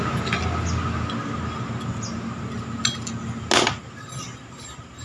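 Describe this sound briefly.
Sharp metal clinks and knocks from a threaded puller pulling the rocker arm pin out of a Yamaha Jupiter Z motorcycle cylinder head: a few single strikes.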